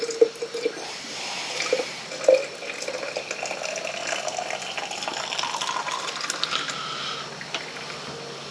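Hot liquid poured from a metal kettle into a steel vacuum flask, with a sharp clink near the start. The pitch of the filling rises steadily as the flask fills, then fades out about seven seconds in.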